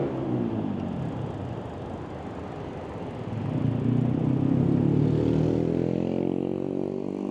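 City road traffic, cars and motorbikes going by. A nearer vehicle's engine drones through the second half, loudest about five seconds in, then eases off.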